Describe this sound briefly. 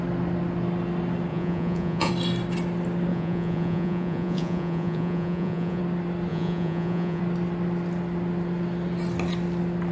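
Steel serving spoon clinking against a steel bowl while chicken curry is served onto a plate: a few sharp, ringing clinks.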